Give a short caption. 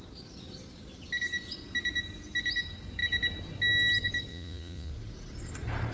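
Ratchet wrench clicking in short runs as the clutch pressure plate bolts on a VW 1300 Beetle flywheel are tightened in a criss-cross order.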